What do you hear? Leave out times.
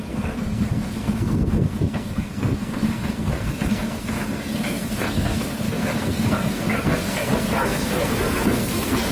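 BR Standard Class 9F 2-10-0 steam locomotive running slowly past on its own, with steam hissing and its wheels and running gear clattering.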